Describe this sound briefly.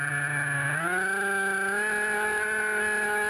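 Motors and propellers of a remote-control aircraft running on the ground.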